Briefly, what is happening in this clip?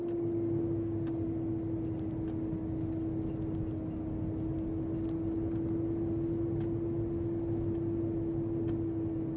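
Semi-truck diesel engine pulling under load on a dirt road, heard from inside the cab.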